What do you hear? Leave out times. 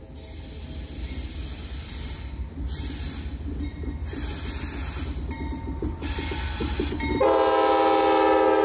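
Norfolk Southern diesel locomotives running light approach and pass close by, their engine rumble growing steadily. The horn sounds in two blasts.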